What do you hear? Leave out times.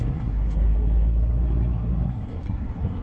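DAF CF 450 truck's diesel engine and road noise heard from inside the cab while driving, a low drone that swells and eases several times as the truck speeds up and slows. Scattered light clicks and rattles sound over it.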